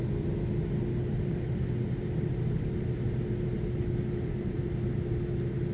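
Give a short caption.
Airbus A319 taxiing, heard from inside the cabin: its IAE V2500 jet engines at low taxi power make a steady low rumble and hum.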